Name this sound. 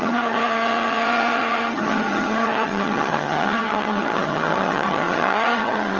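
car engine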